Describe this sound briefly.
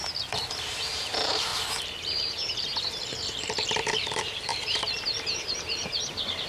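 Wild songbirds singing in a dense, continuous high chirping chatter.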